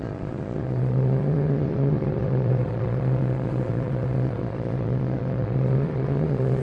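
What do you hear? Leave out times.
Passenger hovercraft running at speed on its engines and twin ducted propellers: a steady low hum with a higher whine above it, wavering slightly in pitch.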